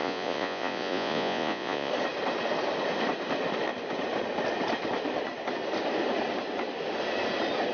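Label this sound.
train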